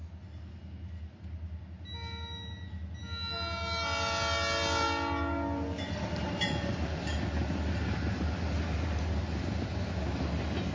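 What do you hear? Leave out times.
Nathan Airchime P3 horn on an RJ Corman EMD SD40 diesel locomotive sounding the long, long, short, long grade-crossing signal, each blast a multi-note chord, growing louder as the train approaches. After the last long blast the locomotives pass close by, loud diesel engine rumble and wheel-on-rail noise.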